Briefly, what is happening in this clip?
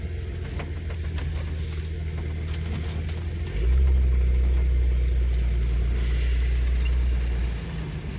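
2001 Jeep Cherokee XJ exhaust, a 2.5-inch side-exit system with a Nexus stainless muffler, heard from inside the cabin with the windows down while driving at low speed.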